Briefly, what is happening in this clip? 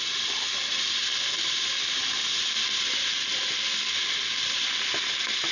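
Cubed meat sizzling as it drops into hot oil in a cast-iron pot: a steady frying hiss that starts suddenly, with scattered pops. Later a utensil stirs the meat, and the sizzle grows louder with clicks against the pot.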